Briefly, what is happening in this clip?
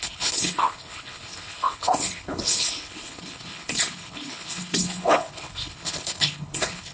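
A spatula scraping and knocking against a kadai as onions and garlic paste are stirred in hot oil, in irregular strokes over a steady faint sizzle.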